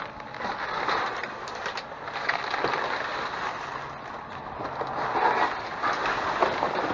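Trash being rummaged through in a dumpster: an irregular run of rustling, crunching and crackling with scattered clicks.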